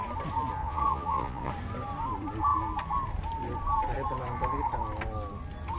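Chorus of many caged zebra doves (perkutut) cooing at once, their short, overlapping coos repeating without pause.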